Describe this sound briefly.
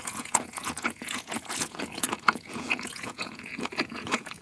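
Close-miked bite into a kielbasa sausage.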